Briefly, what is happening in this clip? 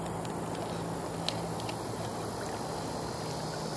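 Steady rush of flowing river water, with a few sharp clicks of a knife blade against a freshwater mussel's shell as it is pried open.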